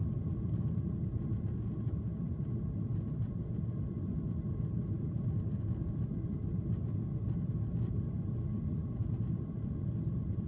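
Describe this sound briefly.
Cabin noise of a Boeing 737-800 in flight, heard inside the cabin from a window seat by the wing: the steady deep rumble of its CFM56-7B turbofan engines and rushing air, with a faint steady whine over it.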